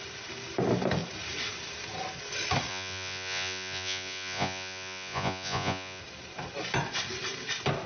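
Chicken pieces sizzling in a little sauce in a stainless steel pot, stirred with a spatula that scrapes and knocks irregularly against the pot. The stirring eases off near the end, leaving the sizzle.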